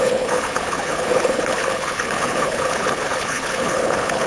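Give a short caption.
Muffled underwater noise recorded from a camera submerged on a coral reef: a steady rushing hum with a few sharp, scattered clicks.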